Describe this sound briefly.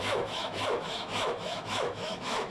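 Fine-toothed Japanese handsaw crosscutting a wooden block with quick, even back-and-forth strokes.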